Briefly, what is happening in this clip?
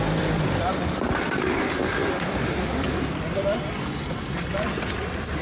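Indistinct voices over a steady outdoor hum, with a few sharp clicks and knocks.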